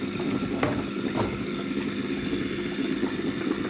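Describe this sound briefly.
Pancake batter sizzling in a frying pan on a biogas-fed gas burner, over a steady hum, with a few clinks of a ladle against the batter bowl.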